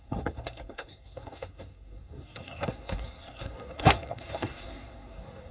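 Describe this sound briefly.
Plastic dashboard trim clicking and rattling as the FJ Cruiser's gauge pod and its cover are handled and unclipped from the dash: irregular sharp clicks.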